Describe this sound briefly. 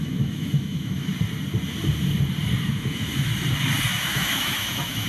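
Steam locomotive approaching slowly and rolling over the track, picked up from between the rails by a phone in a protective case: a muffled low rumble.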